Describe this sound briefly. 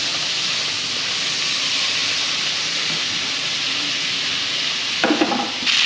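Black drum fillets frying in butter and olive oil with garlic in a hot pan: a steady, loud sizzle that steps up and down in loudness.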